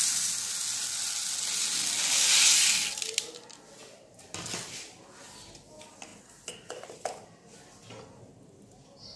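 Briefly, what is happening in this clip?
Raw long-grain rice poured from a small bowl into a larger bowl.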